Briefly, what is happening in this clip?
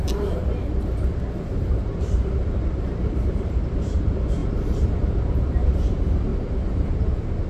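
Inside a Budd gallery commuter coach rolling along at speed: a steady low rumble of wheels on rail and car body, with scattered light clicks and rattles.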